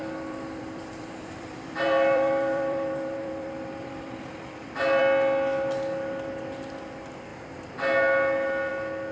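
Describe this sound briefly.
Church tower bell striking the hour.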